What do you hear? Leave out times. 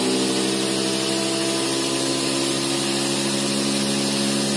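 Cotton candy machine running.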